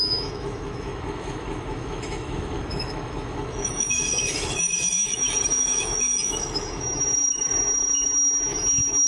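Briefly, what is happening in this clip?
Loud, steady high-pitched steel squeal from a CIE 121 class diesel locomotive rolling onto a turntable.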